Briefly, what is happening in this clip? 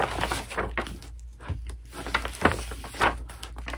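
Paper rustling as the pages of a picture book are handled and turned, with a few soft thunks.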